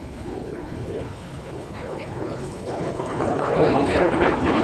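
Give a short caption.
An aircraft flying past.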